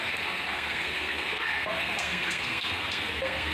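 Cooking oil pouring in a thin, steady stream from a plastic can into a metal kadai, with a few faint ticks.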